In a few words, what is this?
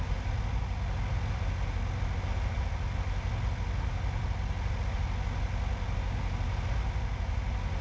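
airplane engine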